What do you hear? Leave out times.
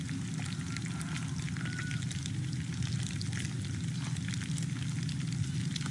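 Battered frog pieces frying in oil in a wok over a wood fire: a steady sizzle with scattered crackling pops.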